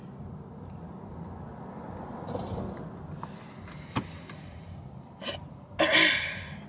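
A person's short, loud throat noise near the end, over a steady low rumble inside a car cabin, with a sharp click about halfway through.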